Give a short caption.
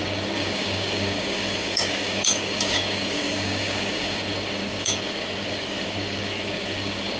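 Metal spoon clinking against glassware while cherry syrup is spooned out of a glass bowl.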